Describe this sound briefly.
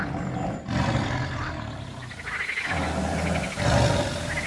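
A tiger growling again and again in deep, rough calls. It opens with a sharp impact that rings briefly.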